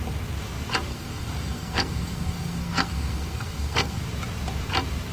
Sound effects > Objects / House appliances
Wall clock ticking. Simple enough.